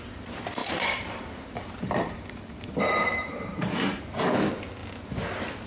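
Steel tape measure being worked along a wall: a string of separate clicks and scrapes as the blade is pulled out, set against the wall and let back, with a brief metallic ring about two and a half seconds in.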